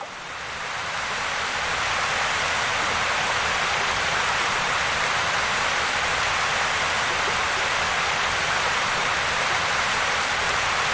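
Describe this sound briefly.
Shallow, fast river current rushing over a stony bed, heard close to the water.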